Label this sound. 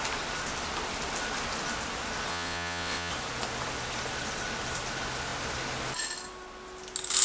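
dishes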